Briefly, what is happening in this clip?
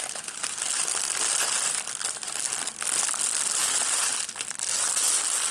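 A Subway sandwich wrapper being crumpled and squeezed into a ball by hand.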